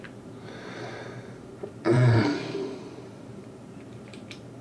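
A man breathes in softly, then lets out a short voiced exhale about two seconds in, like a sigh. A few faint clicks come near the start and again near the end.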